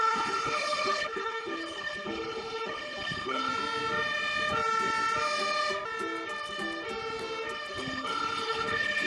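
Fire engine siren sounding, stepping back and forth between pitches in a repeating pattern, from a MAN aerial-ladder fire truck pulling out on a call.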